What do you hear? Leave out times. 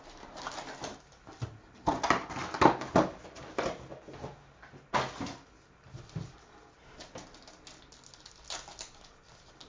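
Foil card-pack wrappers and cards being handled: irregular crinkling, tearing and rustling.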